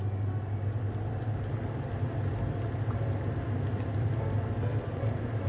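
Water boiling in a pot with lotus root slices in it: steady bubbling over a low steady hum.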